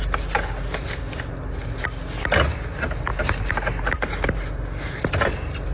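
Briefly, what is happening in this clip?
Irregular clicks, knocks and scrapes of hands and gear being handled under a car's dashboard, over a steady low rumble.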